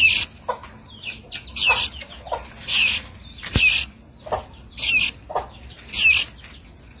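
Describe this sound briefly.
Young caged songbird calling.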